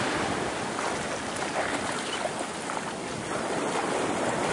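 Surf washing through shallow water in a steady rush of foam, with wind on the microphone.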